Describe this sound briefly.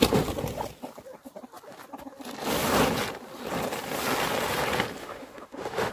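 Dried corn cobs knocking into a plastic basket.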